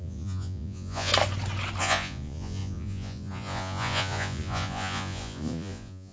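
Thin plastic tray and ice being handled, crackling and crunching about a second in and again near two seconds, then softer rustling. A steady low hum lies underneath and stops about five seconds in.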